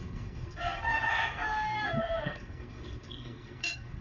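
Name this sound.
rooster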